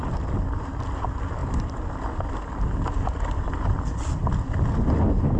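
Mountain bike rolling along a dirt singletrack: wind buffeting the camera microphone over a constant rumble of tyres on the dirt, with frequent small rattles and clicks from the bike over bumps, rougher and louder near the end.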